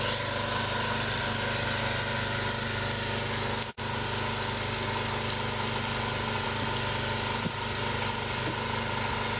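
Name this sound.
engine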